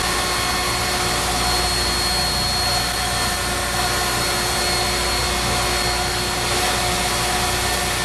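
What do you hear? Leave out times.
Table-mounted router running steadily, its roundover bit rounding over the edge of a tempered hardboard fan blade.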